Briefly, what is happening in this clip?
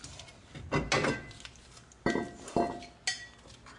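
Metal clanks, knocks and clinks as a rear brake drum is pulled off the hub, set down and slid back on over new brake shoes while the shoe adjustment is being set. About ten separate knocks and clicks, some ringing briefly.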